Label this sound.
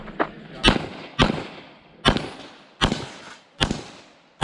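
pistol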